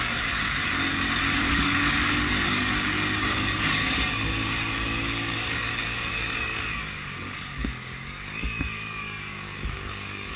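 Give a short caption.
Honda CB 250 RS single-cylinder four-stroke engine under way on a twisty road, its pitch rising and falling as the throttle is rolled on and off through the bends, with wind noise on the microphone.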